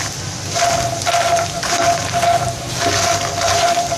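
Fox nuts (makhana) sizzling in a little ghee in a pan on a low flame, stirred in repeated short strokes as they roast toward light brown.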